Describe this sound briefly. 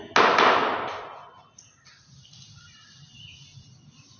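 A chalkboard duster wiping across a blackboard.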